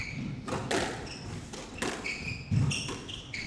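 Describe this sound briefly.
A squash rally in play: the hard rubber ball knocks sharply off the rackets.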